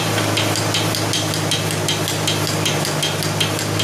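Hand ratchet clicking steadily, about five clicks a second, as it backs out a brake caliper bracket bolt, over a low steady hum.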